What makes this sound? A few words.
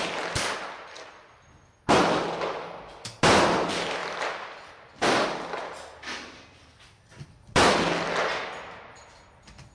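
rifle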